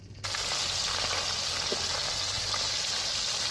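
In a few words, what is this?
frying fish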